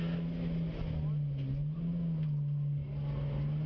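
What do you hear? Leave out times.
Audi DTCC touring race car's engine heard from inside the cockpit while lapping a track, its pitch climbing under acceleration and dropping off into corners several times over.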